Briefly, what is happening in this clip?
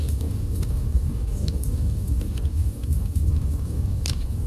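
Birchwood fire burning in a fireplace.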